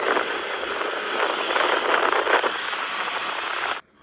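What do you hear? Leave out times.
Off-road vehicles running in sand, heard as a rough hissing engine and wind noise.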